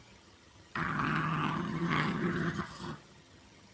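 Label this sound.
chalk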